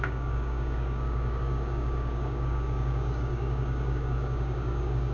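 Steady hum and whir of a window air conditioner running, with one short sharp click just under half a second in.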